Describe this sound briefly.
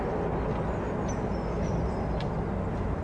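Steady low rumble of a train running on the line, with birds calling over it.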